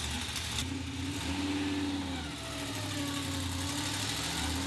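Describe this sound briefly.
The dirt modified's 602 crate small-block V8 runs on the chassis dyno and is revved up and down several times, its pitch rising and falling.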